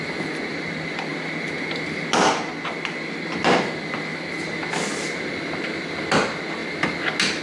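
Sharp plastic clicks and snaps as push-pin rivets are worked out of the plastic cover at the front of a Subaru Crosstrek's engine bay with a hand tool. There are four distinct clicks, the loudest about two seconds in, over a faint steady high hum.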